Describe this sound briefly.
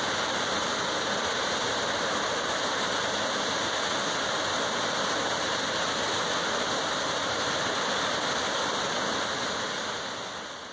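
A waterfall in full flow.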